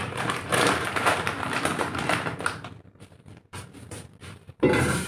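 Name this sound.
plastic packet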